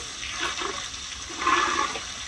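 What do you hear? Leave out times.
Film soundtrack heard through laptop speakers: steady heavy rain with a Tyrannosaurus rex growling and roaring.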